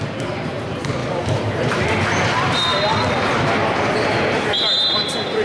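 Gymnasium hubbub during a youth basketball game: overlapping voices echoing in the hall, with a basketball bouncing on the court. A thin high squeal sounds briefly about halfway through and again, longer, near the end.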